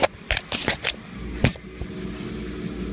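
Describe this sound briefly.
A run of scrapes, clicks and sharp knocks from handling at an open toilet tank.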